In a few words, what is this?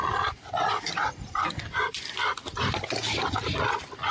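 dog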